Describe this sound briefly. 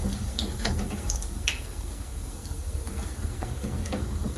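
Donuts deep-frying in hot oil.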